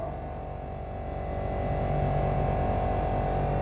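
Steady hum: a constant high-pitched whine over a low buzz, growing a little louder after the first second, with a lower tone joining for about a second in the second half.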